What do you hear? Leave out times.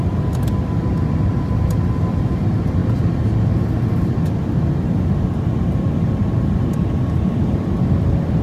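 Steady jet airliner cabin noise on the approach to landing: a low rumble of engines and rushing air, with a faint steady whine from the engines.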